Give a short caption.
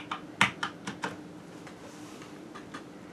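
Typing on a computer keyboard.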